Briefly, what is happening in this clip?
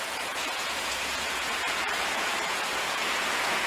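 Steady rushing noise of street traffic heard from above, an even wash of sound with no single event standing out, slowly growing louder.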